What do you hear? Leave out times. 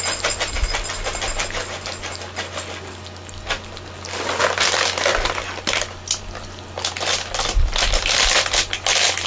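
Cat licking a soft puree treat (Churu, tuna and scallop) off a small dish.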